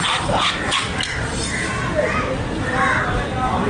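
Background voices at a fish stall, with a few sharp knocks in the first second or so.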